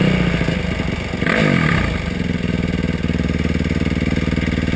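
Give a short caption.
Yamaha WR450F dirt bike's single-cylinder four-stroke engine riding a rough trail, revving up and backing off again and again as the throttle is opened and closed. A few sharp knocks as the bike goes over rocky ground.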